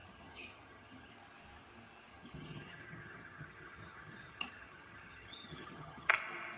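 A bird's short, high chirp, falling in pitch, repeated four times about two seconds apart. Low handling bumps sound in the middle, and a sharp click comes near the end.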